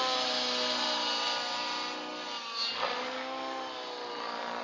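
Align T-Rex 700 radio-controlled helicopter flying aerobatics, its motor and rotor making a steady whine. The pitch sags, dips sharply with a brief louder moment just before three seconds in, then climbs again as it manoeuvres.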